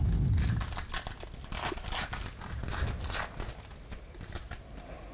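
Foil wrapper of a baseball trading card pack being torn open and crinkled by hand: a run of sharp crackles that starts just after the beginning and dies away about four and a half seconds in.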